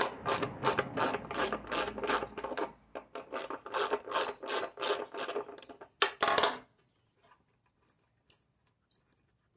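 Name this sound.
hand tool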